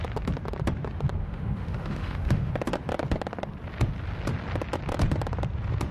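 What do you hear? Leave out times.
Aerial fireworks bursting in a dense, continuous barrage: a steady low rumble of booms with many sharp cracks over it.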